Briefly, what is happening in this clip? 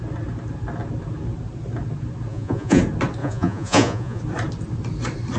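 X-Acto knife shaving cut plastic stubs flush on a replica proton pack's ion arm: scattered light clicks and scrapes.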